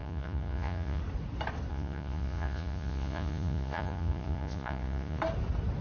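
A spatula clicking and scraping against a frying pan as diced sweet potatoes are stirred: four or five sharp, irregularly spaced clicks over a low steady rumble.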